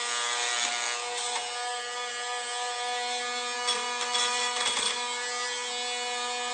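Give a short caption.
Corded oscillating multi-tool running at a steady pitch, its blade grinding into the plastic housing of a Wildgame trail camera to widen a cable slot, the grinding louder at moments.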